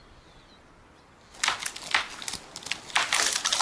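Dry grass and twigs crunching and crackling in uneven bursts close to the microphone, starting about one and a half seconds in, the way dead vegetation sounds when crushed underfoot.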